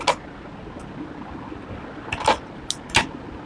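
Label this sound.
bead handling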